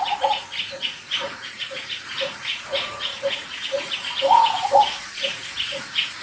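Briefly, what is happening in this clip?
Forest wildlife ambience.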